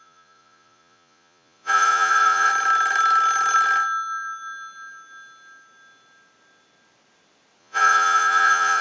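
A Western Electric 500 rotary telephone's bell rings twice on a test ring cycle. Each ring lasts about two seconds and the two are about six seconds apart; the first fades away slowly and the second starts near the end. The bell, which had not been ringing, now rings after repair.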